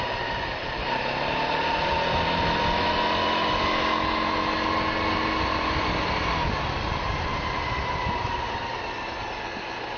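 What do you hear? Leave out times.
K-Lion Santa 200 quad bike's engine running under way at road speed, its pitch rising and falling several times as the throttle is opened and eased off.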